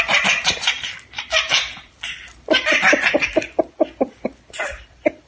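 A baby laughing hard while tugging a toy with a dog: loud squealing laughs at first, then a fast run of short laughs in the second half.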